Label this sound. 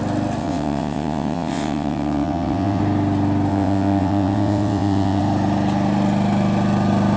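lawn mower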